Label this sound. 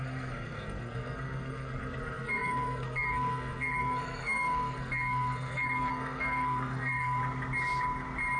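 model train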